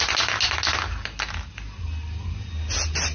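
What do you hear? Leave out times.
A metal motorcycle tail tidy bracket being hand-sanded with sandpaper.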